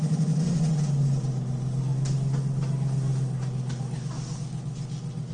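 Dodge Challenger SRT Demon's supercharged 6.2-litre HEMI V8 idling just after start-up, a steady low note that slowly eases and grows a little quieter as the start-up flare dies down.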